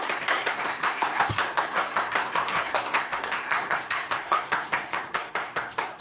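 Guests clapping: quick, even hand claps at about six a second over the lighter clapping of a small crowd. The claps stop suddenly near the end.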